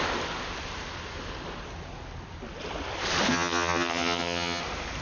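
Small sea waves washing up onto a pebble shore: one wash fading at the start and a louder one about three and a half seconds in, each dying away.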